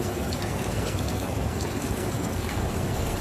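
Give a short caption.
Steady rain falling: an even hiss of rain with scattered sharper drip ticks.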